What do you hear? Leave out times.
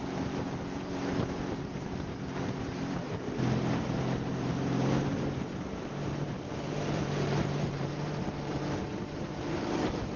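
Tow boat's engine pulling a barefoot water-skier: it comes in after a brief silent gap, rises in pitch as the boat gets up to speed.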